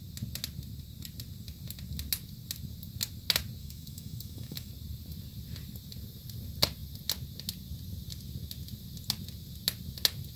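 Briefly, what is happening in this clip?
Wood fire in a fireplace crackling and popping.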